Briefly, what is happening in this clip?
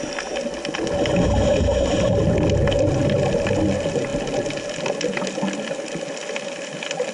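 Underwater ambience: a steady hum with a constant scatter of fine crackling clicks.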